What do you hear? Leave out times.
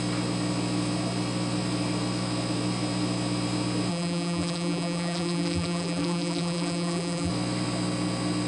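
Aquarium equipment running with a steady low electrical hum carrying a few higher overtones, unchanging throughout.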